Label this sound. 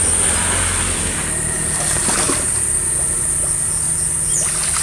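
wading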